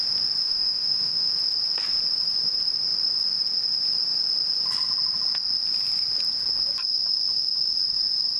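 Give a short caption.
Chorus of crickets trilling without a break: one steady, high-pitched drone.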